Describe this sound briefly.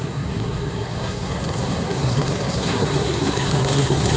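Diesel locomotive hauling coaches approaches under power: its engine and a high whine grow louder, with the whine rising in pitch.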